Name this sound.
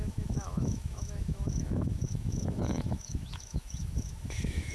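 cricket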